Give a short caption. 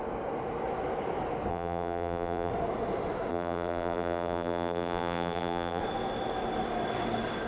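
New York subway R160B train with Siemens propulsion arriving at the station.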